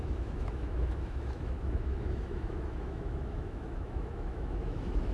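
Steady low rumble of a twin-engine narrowbody jet airliner's engines on its takeoff roll, mixed with wind buffeting the microphone.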